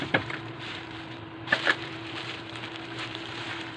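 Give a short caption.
Plastic bubble wrap rustling and crinkling as it is spread out and handled, with a few sharp clicks and knocks as a circuit board is moved onto it.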